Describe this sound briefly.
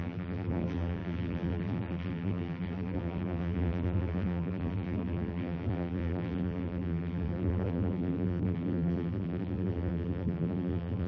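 Passenger train coaches rolling steadily past, a loud continuous rumble of wheels on rail with occasional clicks.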